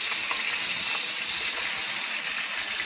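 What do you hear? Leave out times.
Strips of firm tofu sizzling as they are slid into a hot square frying pan.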